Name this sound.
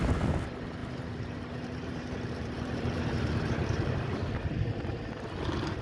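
snowmobile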